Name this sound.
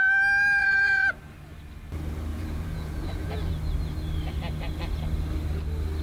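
rooster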